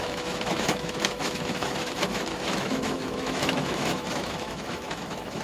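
Rain hitting a car's windscreen and roof, heard from inside the moving car: many sharp drop hits over a steady hiss.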